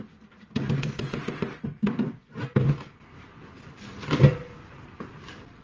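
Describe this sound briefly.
Workshop tool sounds: scattered knocks and clatter of handling.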